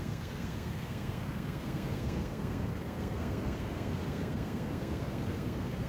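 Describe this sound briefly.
Steady low rumble of wind on the microphone from the airflow of paragliding flight.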